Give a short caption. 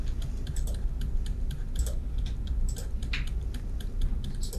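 Irregular light clicks and taps from a computer mouse and keyboard, over a low steady hum.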